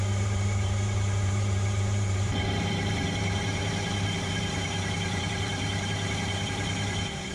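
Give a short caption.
Colchester lathe running at 192 RPM with a steady gear hum, taking a light boring cut in a cast-iron brake disc.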